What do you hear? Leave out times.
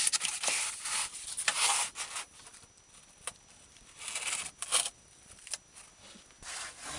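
Wood scraping and knocking as a log is slid into a plywood jig.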